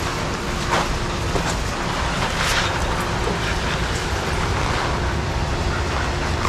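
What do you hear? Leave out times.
Dogs panting and moving about, with a few short knocks or scuffs, over a steady low background rumble.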